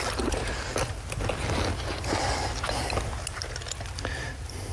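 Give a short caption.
Shallow creek water sloshing and splashing around a wader-clad trapper's legs as he works at the bank, with many scattered sharp clicks and knocks from handling the trap stake, cable and tools.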